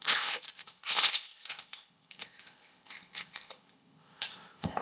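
Plastic tamper seal being torn and peeled off the cap of a small sauce bottle: two scratchy tearing bursts in the first second and a half, then a run of small clicks and snaps as the cap is worked open, with a louder knock near the end.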